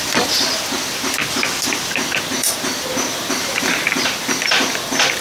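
Scattered light clicks and taps, about ten spread unevenly, from a DJI Ronin SC handheld gimbal being handled and turned over in the hands.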